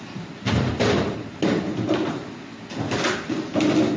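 Hard objects being handled and knocked about: four short bursts of clattering knocks, the sharpest about half a second in and just before one and a half seconds in.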